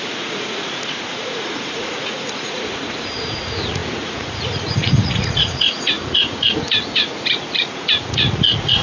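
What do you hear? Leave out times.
Birds calling on a riverbank.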